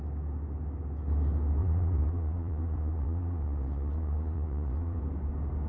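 Jet airliner cabin noise: a steady low drone of the engines and rushing air heard from a window seat, swelling a little louder for about a second near the start.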